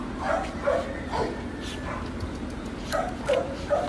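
Dog giving short, pitched play barks while two dogs wrestle: three in the first second and a half, then three more near the end.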